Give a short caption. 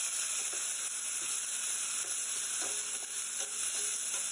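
Chopped onion, curry leaves, garlic and ginger sizzling in hot oil in a stainless steel pot while a spatula stirs and scrapes through them: the aromatics being tempered for a dhal curry.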